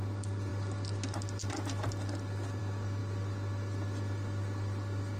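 A steady low hum with thin, faint higher buzzing tones over it, coming through the sound system: the noise fault the owner calls a "nasty engine sound". A few sharp clicks about one to two seconds in, from the RCA plugs being handled.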